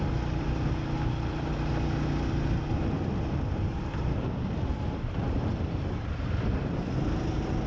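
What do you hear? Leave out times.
Small go-kart engine running, heard from on board the kart, its pitch rising as it accelerates.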